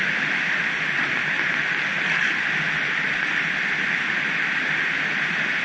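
Steady rushing of stream water, an even hiss that holds without a break.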